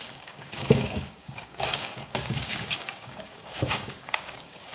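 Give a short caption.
A bare hand squeezing and turning raw Malabar spinach leaves through spiced raw red lentils in an aluminium pot: irregular crackling, rustling and squishing of the leaves, in uneven short strokes.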